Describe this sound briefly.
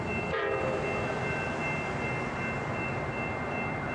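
Amtrak diesel passenger locomotive sounding its air horn in four blasts, short, long, very short and long, roughly the pattern of a grade-crossing signal, over the steady rumble of the approaching train.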